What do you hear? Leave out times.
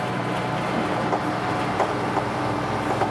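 Vintage double-decker bus running along the road, heard from on board: engine and transmission note with the body and windows rattling.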